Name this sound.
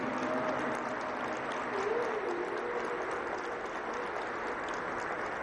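applause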